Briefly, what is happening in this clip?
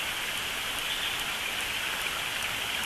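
Steady outdoor hiss with no clear pitch, with a few faint ticks.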